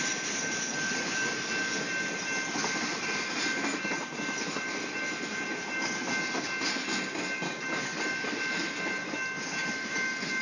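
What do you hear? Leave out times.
Norfolk Southern Triple Crown RoadRailer trailers rolling past at speed: a steady rumble with wheels clicking over the rail joints, and steady high tones held over it.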